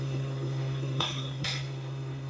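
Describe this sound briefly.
Small glass jars clinking and a spoon tapping against glass as curry filling is spooned in, scattered light clinks over a steady low hum.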